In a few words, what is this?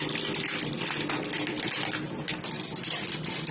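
plastic wrap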